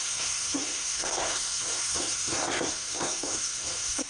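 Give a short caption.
Peanuts, chana dal and onion sizzling in oil in a non-stick pan while being stirred with a wooden spatula: a steady sizzle with scattered scrapes and taps of the spatula against the pan.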